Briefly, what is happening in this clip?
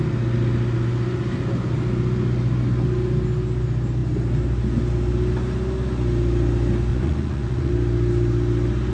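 Diesel engine of a Hitachi Zaxis long-reach excavator on a floating pontoon, running steadily under working load as the boom and bucket dig and lift river mud, with slight shifts in level.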